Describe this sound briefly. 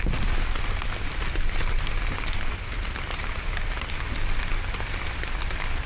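Heavy rain falling on the forest floor and foliage: a steady hiss dotted with many sharp drop ticks.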